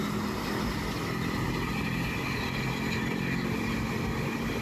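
Steam locomotive at the head of a train standing in a station, heard from a distance: a steady hiss with a low rumble and hum beneath it.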